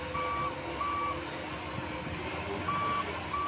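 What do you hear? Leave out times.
Heavy diesel engines of a Cat 330C excavator and a Cat 740 articulated dump truck running steadily.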